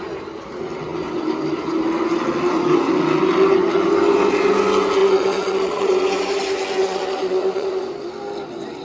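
Stock-car engines running on a short oval track, growing louder as the cars come past, loudest midway, then fading away.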